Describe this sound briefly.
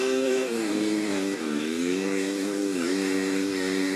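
Diesel farm tractor engine pulling a tine cultivator through soil, its note sagging and recovering in waves and stepping up and down in pitch a few times.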